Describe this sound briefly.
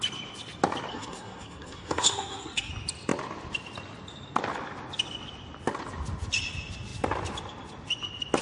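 A long tennis rally on a hard court.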